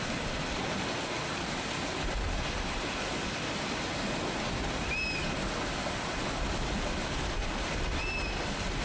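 Sea surf washing over a rocky shoreline: a steady hiss of moving water with low swells of rumble. Two faint short high chirps come through it, one around the middle and one near the end.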